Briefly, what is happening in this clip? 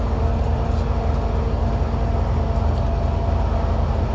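Scania K360IB bus with its DC13 13-litre straight-six diesel running under way: a steady low engine drone, with thin whining tones above it that drift slowly in pitch.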